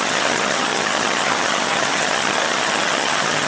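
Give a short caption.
Road traffic.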